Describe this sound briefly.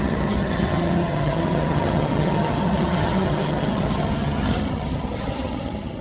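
Twin-engine jet airliner on final approach with its landing gear down, passing low overhead.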